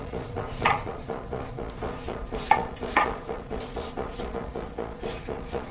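Hand rubbing a dry flour-and-oil mix in a stainless-steel bowl, with three sharp metallic clinks against the bowl, about half a second in and twice more around two and a half seconds in.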